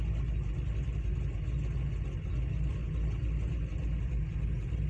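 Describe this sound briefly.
Car engine and road noise heard from inside a moving car's cabin: a steady low rumble.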